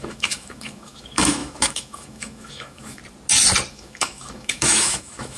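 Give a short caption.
A person eating Korean instant noodles close to the microphone: chewing and eating noises come in irregular short bursts.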